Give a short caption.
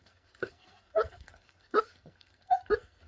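Two 24-day-old puppies tearing and chewing at a piece of raw meat.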